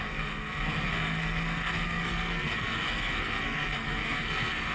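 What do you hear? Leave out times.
Vespa PX scooter's two-stroke single-cylinder engine running on the move, under steady wind and road noise.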